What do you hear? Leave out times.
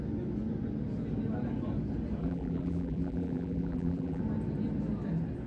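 Tram running along street track: a steady low rumble of wheels on rails with a constant hum.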